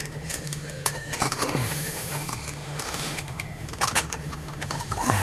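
Irregular clicks and light knocks from a metal G-clamp being worked on a wooden cigar-box tobacco press, its threaded screw and handle clattering as it is turned and repositioned.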